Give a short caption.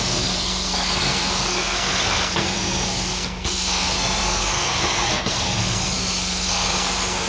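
Carpet-cleaning extraction wand hissing steadily as it sprays hot water into the carpet and vacuums it back up, over a steady machine hum.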